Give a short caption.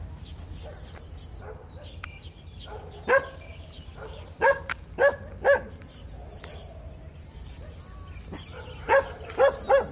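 A dog barking in short, high-pitched runs of two to five barks.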